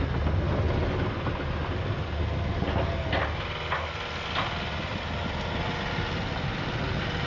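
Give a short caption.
Tracked excavator's diesel engine running steadily while it works brush and logs, with scattered sharp cracks and clanks.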